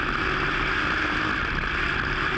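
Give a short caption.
WISSOTA modified dirt-track race car's V8 engine at racing speed, recorded onboard.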